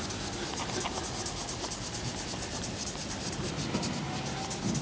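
A polishing cloth rubbing polish by hand over glossy painted steel, in quick back-and-forth strokes.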